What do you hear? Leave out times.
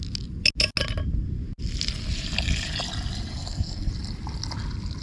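Tea poured in a steady stream from a teapot into a glass, after a couple of sharp clinks.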